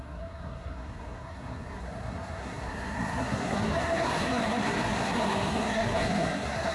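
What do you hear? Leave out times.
Electric passenger train passing close by at speed.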